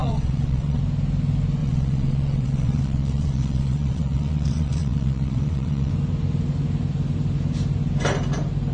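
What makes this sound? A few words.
truck engine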